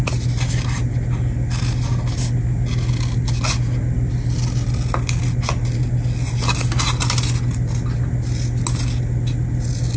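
Scissors cutting around a piece of paper ephemera: faint, irregular snips and paper rustles over a steady low hum.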